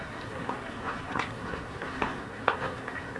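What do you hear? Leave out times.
A spoon stirring chicken in a simmering sour-cream and garlic sauce in a non-stick frying pan: a few soft clicks and scrapes of the spoon against the pan over faint bubbling.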